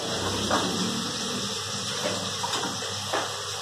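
Spiced onion-tomato masala sizzling steadily in a pan on the stove, with a few light clinks of utensils.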